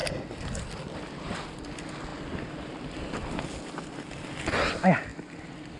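Steady low hum of a swarm of giant honeybees (Apis dorsata) flying off a nest that is being smoked, the colony releasing its bees. Scraping and rustling of the camera against tree bark runs underneath.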